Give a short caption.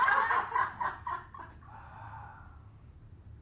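Audience laughter.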